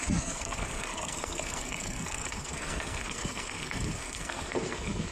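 Bicycle being ridden: a steady rolling noise with scattered ticks and rattles from the bike, and two louder thumps, one just after the start and one near the end.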